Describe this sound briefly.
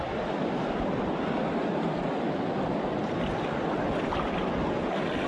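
Steady rushing of river water over stones.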